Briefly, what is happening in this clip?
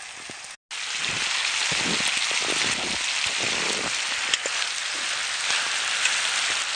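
Food sizzling in a frying pan over a wood campfire, a steady hiss broken by soft knocks as the pan is handled and shaken.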